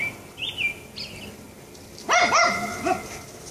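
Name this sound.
barking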